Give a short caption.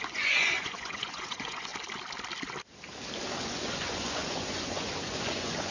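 Water splashing.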